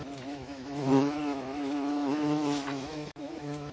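Bumblebee buzzing, a steady drone that wavers slightly in pitch and breaks off briefly about three seconds in.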